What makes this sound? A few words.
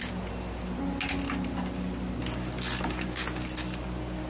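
ratchet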